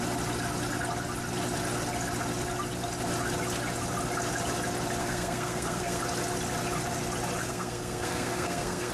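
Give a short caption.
Reef aquarium's water circulation: steady trickling and splashing of moving water over a constant low hum.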